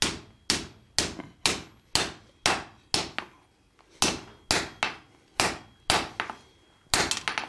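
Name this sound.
hammer on anvil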